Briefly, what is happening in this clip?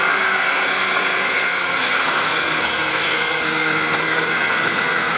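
Snowmobile engine running steadily under way along a trail.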